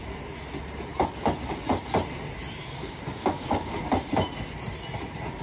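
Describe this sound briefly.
InterCity 125 HST class 43 power car, with an MTU diesel engine, running in along the platform.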